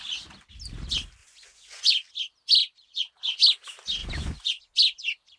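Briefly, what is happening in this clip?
A flock of house sparrows chirping non-stop, many short rapid chirps overlapping, with several low thuds and rumbles in between.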